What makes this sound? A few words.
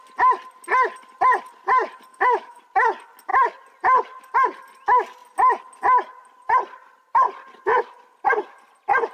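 dog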